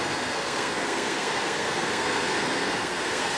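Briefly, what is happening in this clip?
Roar of river whitewater rapids, steady churning water.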